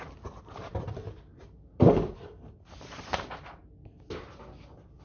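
A glossy magazine and its cardboard mailer being handled: rustling, a knock about one and a half seconds in, then a longer sliding scrape of paper on cardboard as the magazine is drawn out and stood up.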